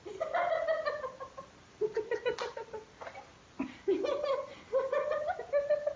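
A woman laughing in several high-pitched bursts, with a single sharp click about two seconds in.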